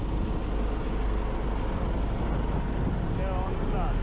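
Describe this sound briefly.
Steady city traffic heard from a moving bicycle: a constant low rumble with buses and cars running close alongside.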